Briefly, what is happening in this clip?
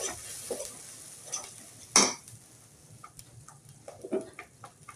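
A spatula scrapes and stirs masala paste frying in oil in a steel kadhai, with a sizzle, as it is sautéed until the oil separates.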